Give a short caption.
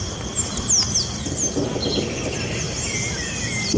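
Outdoor ambience of many birds chirping in short falling notes over a steady, high insect drone and a low background rumble.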